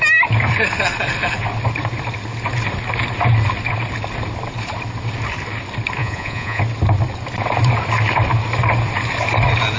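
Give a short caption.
Sea kayak paddling: paddle blades dipping and water splashing and slapping against the hull.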